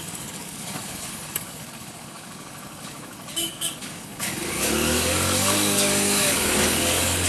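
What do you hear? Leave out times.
Motorcycle running at low speed over a rough dirt lane, a steady engine and road rumble.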